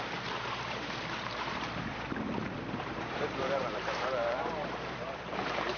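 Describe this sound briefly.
Wind buffeting the microphone and water rushing past the hull of a small open boat under way at sea, a steady loud rush.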